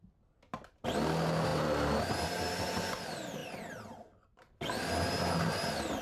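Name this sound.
food processor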